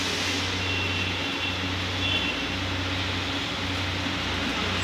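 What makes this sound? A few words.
pressure washer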